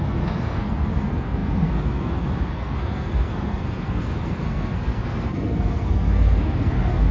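Steady low rumble of outdoor city ambience with distant traffic. It cuts off suddenly near the end.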